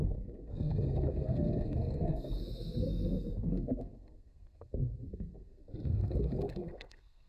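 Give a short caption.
Scuba diver breathing through a regulator underwater: short hissing inhales alternating with long bubbling exhales, several breaths in a row.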